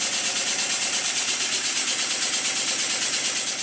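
Model steam engine of about 1896 running fast on compressed air: a rapid, even beat of exhaust puffs over a steady hiss. The sound fades out near the end.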